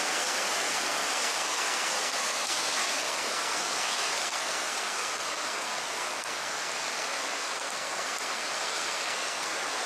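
Turbulent river water of a tidal bore rushing and churning past a rocky bank: a steady rushing noise that eases slightly over the stretch.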